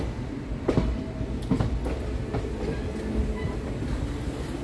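Passenger train running along the track: a steady low rumble of the coaches with wheels clicking over rail joints, including a few sharp knocks in the first two seconds.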